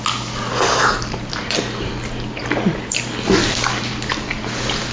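Close-up eating sounds from a sauce-drenched seafood boil: irregular wet chewing and biting, with scattered small clicks and squishes.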